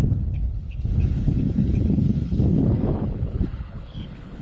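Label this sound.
wind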